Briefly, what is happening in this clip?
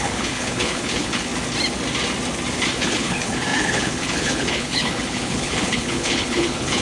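Tractor-driven mechanical corn sheller running steadily: a constant hum under a dense, crackling rattle of ears and kernels being threshed as corn is fed into the hopper.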